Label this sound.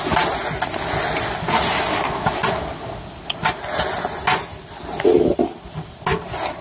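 rustling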